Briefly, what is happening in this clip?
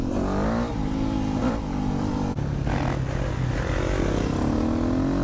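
Yamaha YZ250F four-stroke single-cylinder dirt-bike engine, heard close up from the rider's position.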